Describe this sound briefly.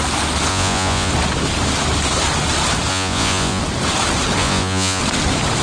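Bow wave of a sailing yacht under way, water rushing and splashing along the hull in repeated surges, with wind buffeting the microphone.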